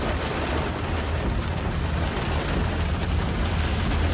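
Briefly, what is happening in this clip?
Torrential rain hammering on a car's roof and windshield, heard from inside the cabin, over a steady low rumble.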